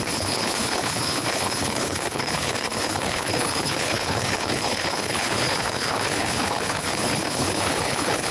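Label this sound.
rain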